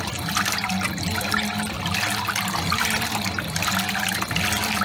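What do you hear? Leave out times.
Fisher & Paykel Pride top-loading washing machine in its wash cycle: water sloshing steadily around the clothes in the tub. Under it runs a machine hum whose pitch wavers back and forth.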